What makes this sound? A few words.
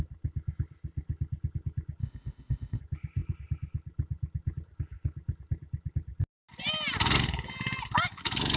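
small engine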